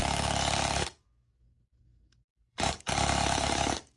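Airsoft electric gun (AEG) with a brushless motor firing full-auto through a chronograph: a burst of about a second, then a brief short burst and another burst of about a second near the end, each a fast, even mechanical rattle of the gearbox cycling.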